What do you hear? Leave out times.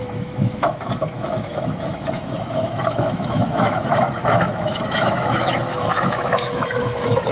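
JCB 3DX backhoe loader's diesel engine running under load with a steady whine while the backhoe bucket digs into a pile of broken stone, the rocks knocking and clattering.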